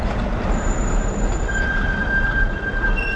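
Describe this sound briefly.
Street noise while cycling: a steady low wind rumble on the camera microphone and the wavering low hum of motor traffic.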